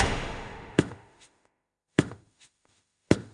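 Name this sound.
footsteps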